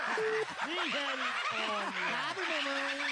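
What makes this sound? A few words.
chickens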